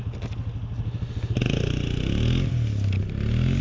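A vehicle engine runs close by with a low, fast pulse. About one and a half seconds in it gets louder, and its pitch rises and falls as it is revved.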